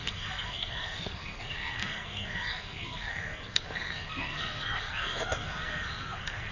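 Birds chirping and calling in the background, many short rising-and-falling chirps in quick succession. A few sharp clicks stand out, the clearest about three and a half seconds in and again about five seconds in.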